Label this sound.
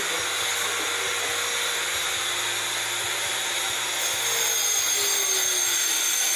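noise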